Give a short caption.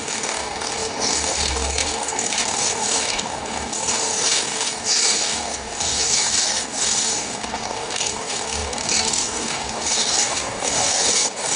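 Hand chisel cutting into a wooden blank spinning on a wood lathe.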